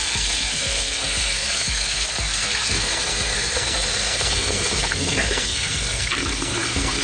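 Water poured in a steady splashing stream from a metal cup into a ceramic bowl, filling it so it weighs down corn husks soaking beneath. Near the end the pour stops, and a few knocks and rustles come as the bowl is pushed down onto the wet husks.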